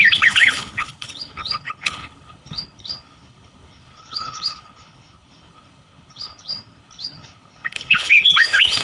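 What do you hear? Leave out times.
Olive-winged bulbul singing.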